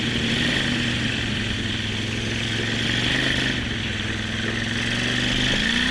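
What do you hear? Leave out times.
Jon boat's outboard motor running hard at speed.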